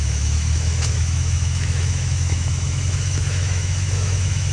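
Tractor diesel engine idling steadily, a low even rumble.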